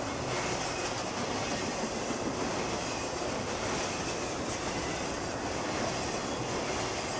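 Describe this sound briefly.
Norfolk Southern intermodal freight train passing close by. The locomotive's horn sounds four blasts, long, long, short, long (the grade-crossing warning pattern), over the diesel's low rumble.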